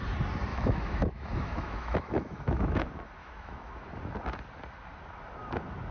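Car driving along a highway, heard from inside the car: steady road rumble and wind noise. This cuts off abruptly about half a second in, and a quieter stretch follows with scattered short clicks and knocks.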